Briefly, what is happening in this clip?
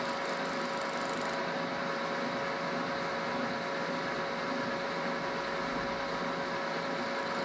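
Vertical milling machine running steadily as an end mill cuts a keyway slot along a round metal bush, with a steady whine over the cutting noise.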